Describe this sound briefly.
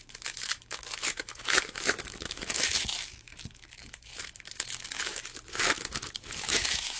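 Wrappers of 2020 Panini Donruss football card packs being torn open and crinkled.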